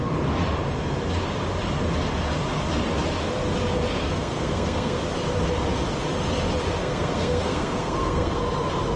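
London Underground Central line tube train (1992 stock) pulling into an underground platform: a loud, steady rumble of wheels on rail, with a thin whine coming in about halfway through.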